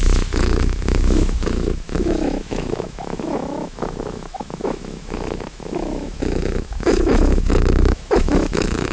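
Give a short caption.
Domestic cat purring, the purr swelling and fading in loudness.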